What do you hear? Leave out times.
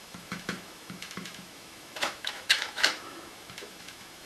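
Quick light clicks and taps of a paintbrush handling wax, the brush knocking against the metal muffin-tin paint pots and dabbing onto the painted board. They come in short irregular clusters.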